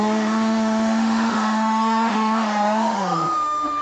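Off-road jeep engine held at high revs under load as the jeep ploughs through deep mud, then falling in pitch as it eases off about three seconds in.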